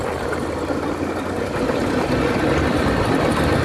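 A 150 cc motorcycle's single-cylinder engine running while riding along, growing a little louder about halfway through.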